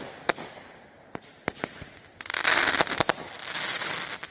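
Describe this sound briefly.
Aerial fireworks going off close by in quick succession.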